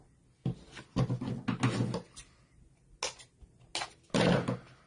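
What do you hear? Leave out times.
Paper and cardstock pieces being handled on a cutting mat: irregular rustling and crinkling, with several short sharp taps.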